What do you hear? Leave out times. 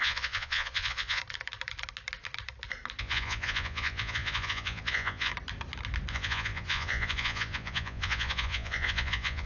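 Fast, continuous typing on a Helix Lab AARU 65, a gasket-mounted keyboard with an aluminium plate and 45 g switches in nylon housings with nylon stems.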